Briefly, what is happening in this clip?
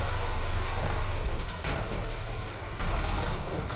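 Diesel farm tractor engines running and revving under load, the Deutz-Fahr Agroplus 85 with its front loader levelling and compacting a corn silage heap and the New Holland TN70DA tipping a trailer of chopped corn.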